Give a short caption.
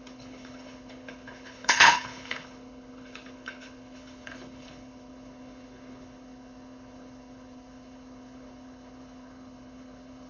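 A steady low electrical hum.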